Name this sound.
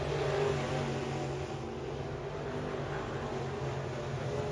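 race cars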